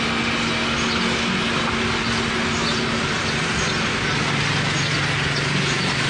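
Outdoor ambience with a steady vehicle engine hum, cutting in suddenly after a moment of silence.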